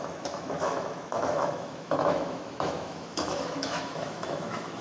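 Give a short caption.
Perforated metal skimmer scraping and knocking against an aluminium cooking pot in a series of irregular clatters as fried onion slices are scooped out of the oil.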